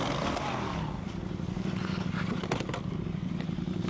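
Adventure motorcycle's engine running and settling into a steady idle about a second in as the bike stops on a dirt road. There is clattering, and a couple of sharp knocks near the middle.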